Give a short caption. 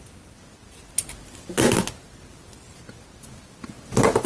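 Red Line double-sided adhesive tape being pulled from its roll and handled.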